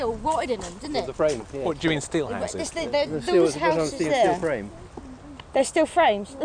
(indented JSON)
{
  "title": "Walk Three: Houses with metal frames",
  "date": "2010-10-04 16:44:00",
  "latitude": "50.39",
  "longitude": "-4.10",
  "altitude": "72",
  "timezone": "Europe/London"
}